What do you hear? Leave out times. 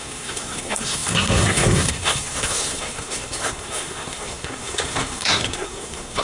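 Alaskan malamute puppies playing rough.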